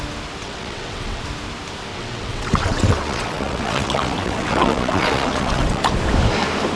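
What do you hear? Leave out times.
Canoe paddles dipping and pulling through the water, with water sloshing along the hull and wind on the microphone. A few sharp knocks stand out.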